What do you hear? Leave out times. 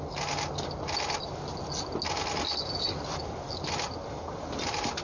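Camera shutters firing in continuous bursts, short rapid runs of clicks repeated many times at irregular gaps.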